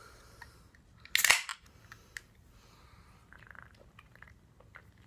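Aluminium can of Surge soda cracked open by its pull tab about one and a half seconds in: one sharp snap with a short hiss of escaping carbonation. Faint small sounds follow a couple of seconds later as the can is drunk from.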